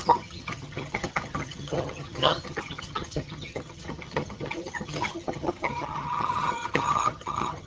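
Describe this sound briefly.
A flock of hens and roosters clucking while feeding.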